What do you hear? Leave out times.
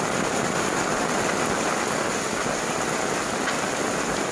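Heavy downpour, a steady dense hiss of rain on clay roof tiles, banana leaves and the umbrella overhead.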